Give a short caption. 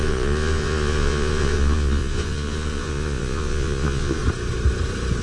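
Stels Guepard 850 ATV engine running under load over rough ground, its pitch rising and falling with the throttle.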